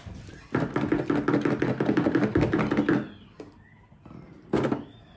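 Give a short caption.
Thin clear plastic packaging crinkling and rustling as it is pulled from a cardboard box and crumpled in the hands, in several stretches.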